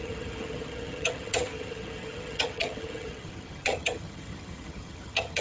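Relays inside an ABB Aurora grid-tie solar inverter clicking in four quick pairs as it runs its start-up checks before connecting to the grid, the relays just repaired after an E031 relay fault. A faint steady hum slides down and dies away about three seconds in.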